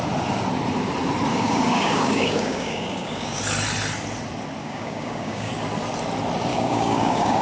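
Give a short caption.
Heavy trucks and other road traffic passing close by on a multi-lane highway.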